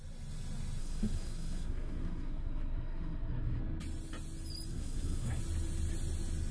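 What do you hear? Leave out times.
Inside a Scania L94 city bus with its DC9 five-cylinder diesel: the engine runs throughout.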